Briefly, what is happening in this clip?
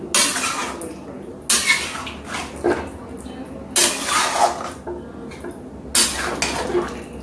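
A metal spatula and pan gripper clink and scrape against a kadai as fish in curd gravy is stirred.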